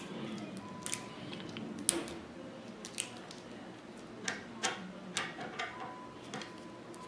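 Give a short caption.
Screwdriver turning a screw deep inside the wooden butt of an FN 49 rifle, reached through the buttplate: irregular small metallic clicks and short scrapes as the blade seats and turns, with light knocks of handling the stock.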